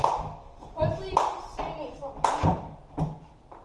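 Skateboard knocking on a concrete floor: about six sharp clacks of deck and wheels, echoing off the surrounding walls.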